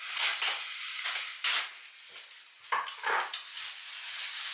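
Kitchen clatter of dishes and utensils: a few short, sharp clatters and scrapes, the loudest about half a second, a second and a half and three seconds in, then a steady hiss toward the end.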